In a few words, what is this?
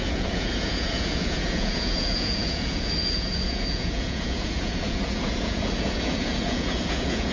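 freight train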